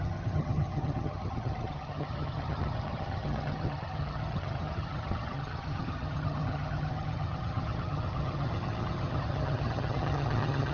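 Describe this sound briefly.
Ram 2500's 6.7-litre Cummins turbo-diesel inline-six idling steadily.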